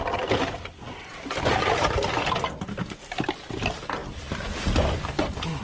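Trash being rummaged through in a dumpster: plastic bags and packaging crinkling and rustling, with small knocks as items are shifted.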